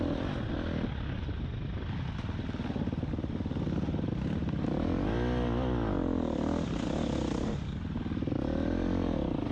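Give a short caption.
Engine of a 900 cc ride running under way, its revs rising and falling, with clatter and scraping from the machine mixed in.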